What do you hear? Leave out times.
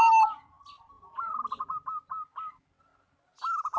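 Bangkok-type zebra dove (perkutut) singing vigorously.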